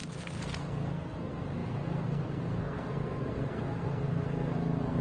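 A steady low engine hum, slowly growing louder, with two sharp clicks within the first second.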